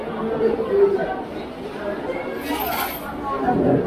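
Background chatter of many people talking at once in a large indoor hall, with a brief hiss a little before three seconds in.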